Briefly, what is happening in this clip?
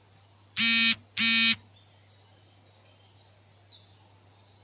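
Dawn chorus: a small bird sings quick, high chirping phrases of rapid repeated notes.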